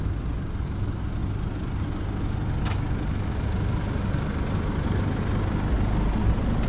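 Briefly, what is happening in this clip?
Road traffic heard from the roadside: a steady engine and tyre rumble as cars go by.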